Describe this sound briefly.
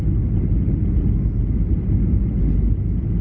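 Steady cabin noise inside a Boeing 737-800 descending on approach: the CFM56 turbofans and the rush of air over the fuselage make a heavy, even drone, strongest in the low end.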